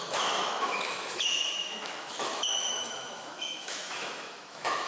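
A badminton rally: rackets striking the shuttlecock with sharp pings about once a second, mixed with short high squeaks of shoes on the court mat, in a reverberant hall.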